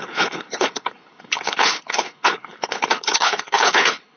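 Irregular crackling and scratching of a cardboard advent calendar door being picked and torn open with the fingers.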